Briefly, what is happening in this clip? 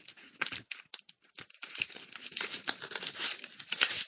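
Woven placemat rustling and crinkling as it is handled and folded into a fanned hat shape.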